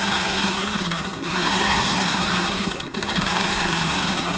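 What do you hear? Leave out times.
Free-motion quilting machine stitching nonstop, its needle running fast and steady.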